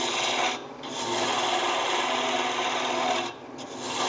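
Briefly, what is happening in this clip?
Small spindle gouge cutting a spinning bigleaf maple bell blank on a wood lathe: a hissing, scraping cut in repeated passes, broken by many brief gaps, with the lathe's steady hum underneath.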